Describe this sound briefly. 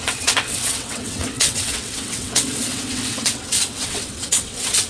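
Irregular clicks, taps and plastic rustles from hands handling a laptop LCD panel and its plastic wrapping, over a low hum.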